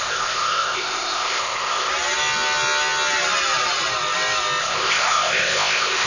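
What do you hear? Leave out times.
Handheld angle grinder grinding rusty sheet steel on a car body's inner rocker panel.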